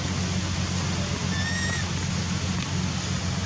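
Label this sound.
monkey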